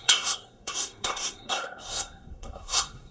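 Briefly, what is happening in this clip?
Metal spatula scraping and knocking against a cast iron skillet as onions are pushed out of it onto a griddle: a quick, irregular run of sharp metallic clinks and scrapes, many of them briefly ringing.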